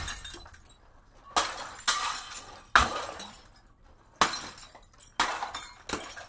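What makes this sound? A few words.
glass bottle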